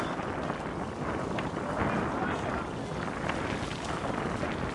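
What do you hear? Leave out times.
A loud, steady rush of wind buffeting the microphone.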